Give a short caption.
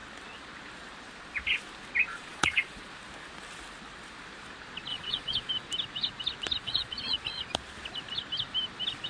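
Small birds chirping in quick trilled bursts, with gaps between them.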